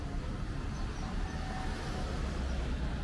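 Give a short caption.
Street traffic: cars driving past close by, a steady low rumble of engines and tyres on the road.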